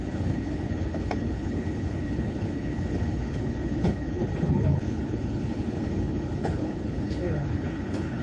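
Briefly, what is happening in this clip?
Steady low rumble and hum inside a Bombardier ART light-metro car on the Yongin EverLine, with a faint steady whine above it, as the train runs into a station and stands at the platform.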